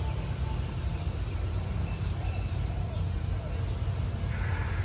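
Outdoor ambience at a rural railway platform: a steady low rumble with faint, scattered short calls and distant voices above it.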